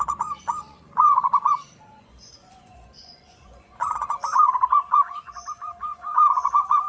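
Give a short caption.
Zebra dove (perkutut) cooing.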